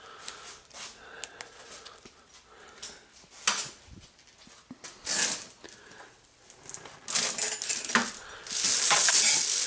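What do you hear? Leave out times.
Clinks and rattles of metal-armored BX cable being handled and dragged.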